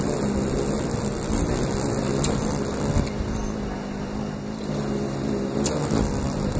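Hummingbirds' wings humming as several hover, a steady low hum with a faint high buzz over it, and twice a short, sharp high chip.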